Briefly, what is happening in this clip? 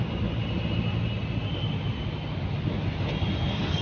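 Auto-rickshaw (tempo) engine running steadily while riding along a city road, heard from inside the open-sided cabin, with road and traffic noise.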